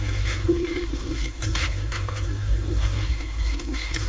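Fingers pressing a batter-coated slice of tempeh into dry breadcrumbs in a plate: scattered light crackly ticks and rustles. Underneath, a low hum cuts in and out about every two and a half seconds.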